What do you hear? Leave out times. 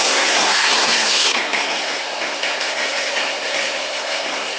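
A vacuum cleaner running.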